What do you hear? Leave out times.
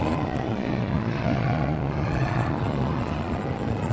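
A pencil scratching across paper in two short spells while a signature is written, over a steady low background hum.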